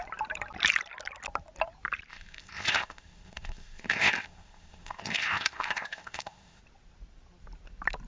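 Water splashing and gurgling in irregular bursts around a partly submerged camera as a bass is lowered into the lake and released.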